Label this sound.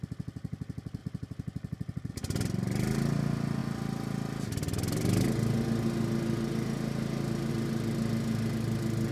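lawn mower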